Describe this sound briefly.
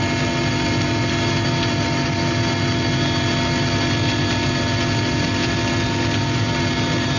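Steady drone of an aircraft's engines heard from on board, several fixed tones over a low hum, unchanging throughout.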